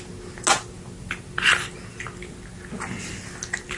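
A baby chewing a mouthful of instant noodles, with soft wet mouth noises and one sharp click under a second in.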